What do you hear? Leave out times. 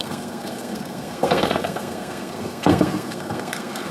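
Metal spatula and fork scraping and knocking against a cast iron roaster while lifting roasts out of their juices: a few separate clinks and scrapes.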